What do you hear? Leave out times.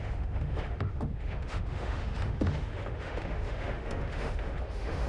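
Wind buffeting a deck-mounted action camera's microphone as a Streaker sailing dinghy sails in a gusty breeze, with water rushing and slapping against its wooden hull.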